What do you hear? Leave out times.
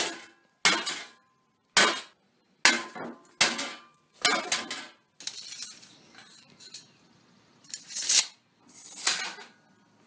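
Metal clanks and knocks from slotted steel angle strips and pieces of wood being handled and dropped: about a dozen separate sharp hits, several of them ringing briefly. Later comes a denser stretch of rattling and scraping.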